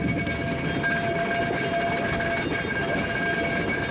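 Mt. Washington Cog Railway steam train climbing, heard from the coach: a steady rumble and rattle, with high, steady ringing tones that grow stronger about a second in.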